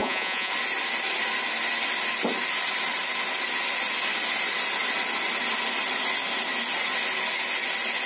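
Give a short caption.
Large sawmill band saw running steadily while a log is fed through it, a high-pitched, even whine-and-hiss of blade and wood.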